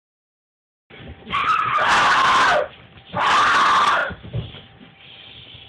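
A person screaming twice, loud and high-pitched. The first scream starts about one and a half seconds in and lasts over a second, its pitch dropping at the end. After a short break comes a second scream of about a second.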